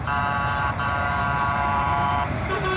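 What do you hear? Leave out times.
Vehicle horns sounding in long held blasts, one after another at different pitches.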